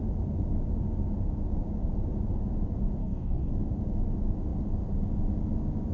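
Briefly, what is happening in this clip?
Car driving slowly on a paved street: a steady low rumble of engine and tyre noise.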